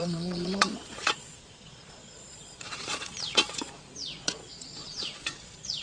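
Soft knocks and clicks as roasted mutton pieces are set by hand into a metal pot of mandi rice. A bird repeats a short falling whistle call several times from about halfway through, and there is a brief low hum-like voice about half a second in.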